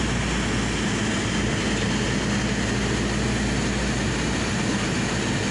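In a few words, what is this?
van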